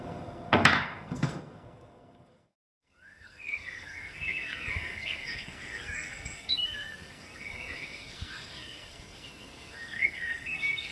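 Two sharp knocks about a second apart early on, then a short silence. After that, birdsong from several small birds, with many quick overlapping chirps and rising and falling whistled notes, fading out near the end.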